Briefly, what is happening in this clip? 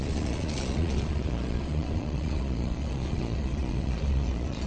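Freight train cars (covered hoppers and tank cars) rolling past at a grade crossing: a steady, loud rumble of steel wheels on rail, with a few sharp clanks.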